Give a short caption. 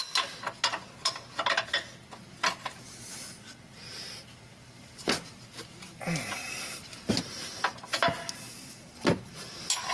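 A wrench working the nut on a truck's upper control arm camber adjustment cam bolt: irregular metallic clicks and knocks with short scraping and rubbing sounds in between, as the nut is loosened and the cam turned.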